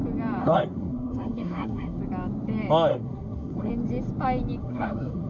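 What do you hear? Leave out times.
Steady low road and engine rumble inside a moving car's cabin, with a few brief quiet vocal sounds from the passengers.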